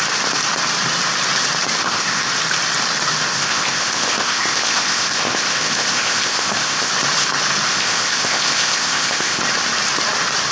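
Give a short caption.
Steady rain pattering, an even hiss scattered with many small drop ticks.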